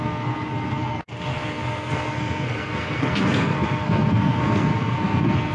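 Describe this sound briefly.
Pakistan Railways GEU-40 diesel-electric locomotive idling at a standstill: a steady engine hum with several steady tones, and faint voices now and then.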